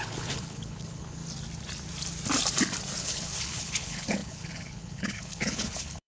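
Long-tailed macaques making short, sudden calls and grunts, several in a row, over a steady low hum. The sound cuts out for a moment near the end.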